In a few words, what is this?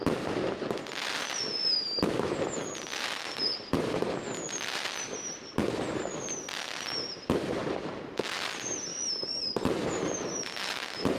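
fireworks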